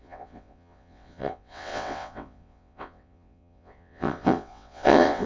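Plastic food-storage containers and lids being handled, with a few scattered light knocks and clicks as they are set down and fitted together, and a louder clatter about four and a half seconds in.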